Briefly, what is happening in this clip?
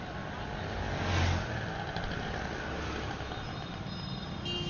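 Steady low background hum and hiss of an open-air setting.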